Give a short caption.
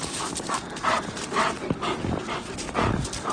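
Two wolves play-wrestling at close range: a run of short growls and snarls mixed with irregular scuffling of paws and bodies in snow.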